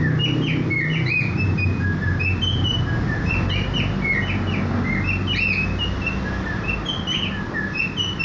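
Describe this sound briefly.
Cockatiels chirping: many short, quick chirps, one after another and overlapping, throughout.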